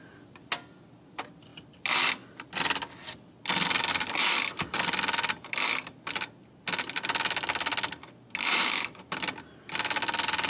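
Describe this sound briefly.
Smith Corona typewriter carriage and escapement mechanism ratcheting in repeated bursts of rapid clicking as the carriage is run and stopped, with single sharp clicks in between. The carriage is not latching properly.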